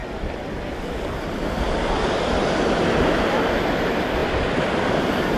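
Small waves breaking and washing up the sand at the water's edge, the surf noise swelling about one and a half seconds in and then holding, with wind rumbling on the microphone underneath.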